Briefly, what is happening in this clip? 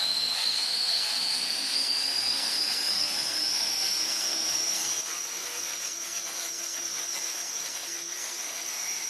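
Twin gas-turbine engines of a turbine-powered offshore powerboat spooling up.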